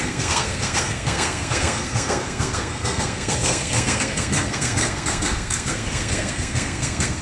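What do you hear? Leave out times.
Freight train of covered grain hopper wagons rolling past close by: a steady low rumble from the wheels, with a running clatter of sharp clicks as the wheels pass over rail joints.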